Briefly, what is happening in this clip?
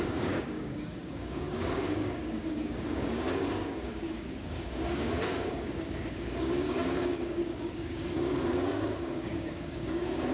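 A race car's engine running in the paddock and being blipped over and over.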